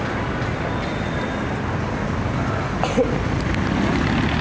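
Steady city street traffic noise, a continuous rumble of road vehicles, with a brief tap about three seconds in.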